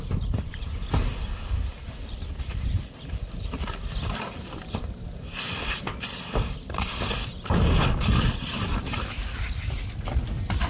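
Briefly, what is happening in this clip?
Irregular knocks, scrapes and thuds of hands-on roof work: wet cement being tipped and worked with a trowel, and people moving on corrugated metal roof sheeting.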